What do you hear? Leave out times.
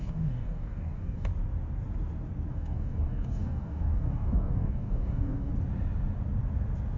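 An engine running steadily.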